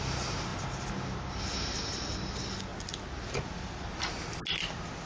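Felt-tip flipchart marker rubbing across paper in strokes about a second long, then a few faint clicks and a sharp knock a little before the end.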